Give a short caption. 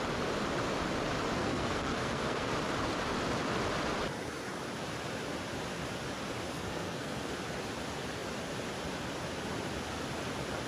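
Steady rushing of a tall waterfall pouring down a rock face.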